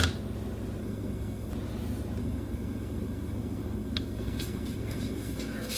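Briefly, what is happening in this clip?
Kitchen handling noises over a steady low hum.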